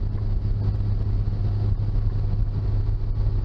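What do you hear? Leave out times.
1948 Dodge 1.5-ton truck's flathead six-cylinder engine and drivetrain running steadily, heard from inside the cab. It holds an even low hum with no clear rev change or gear shift.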